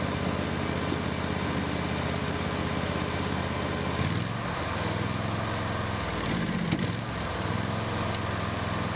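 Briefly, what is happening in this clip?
Ride-on mower's Briggs & Stratton Vanguard 16 hp V-twin engine running steadily.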